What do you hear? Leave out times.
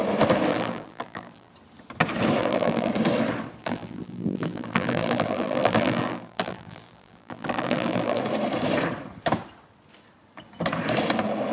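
Skateboard wheels rolling back and forth across a wooden half pipe.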